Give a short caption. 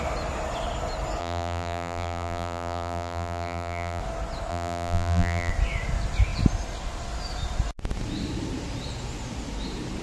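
A pair of Newag Impuls 2 electric multiple units receding down the line: a fading rumble with a faint whine slowly dropping in pitch, while songbirds chirp.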